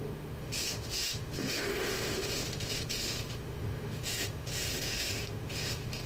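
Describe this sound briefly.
Gold Dollar 66 straight razor scraping through lathered stubble in many short, faint, irregular strokes.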